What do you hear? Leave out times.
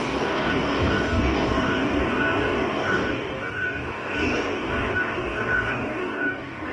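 Motor grader's diesel engine running steadily under load, with its backup alarm beeping at an even pace.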